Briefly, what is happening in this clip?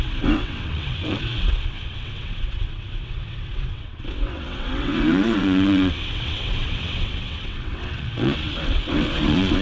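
Motocross bike engine revving up and falling back again and again as the rider accelerates and backs off along the dirt track, heard from the rider's helmet. A steady low wind rumble on the microphone runs under it.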